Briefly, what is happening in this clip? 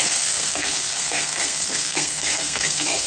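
Chopped onion, green chillies, dried red chillies and curry leaves sizzling in hot oil in a black pot.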